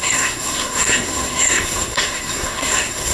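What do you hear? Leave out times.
A pocket-watch screw head being worked back and forth on the oxide-charged lap of an old screw head polishing machine.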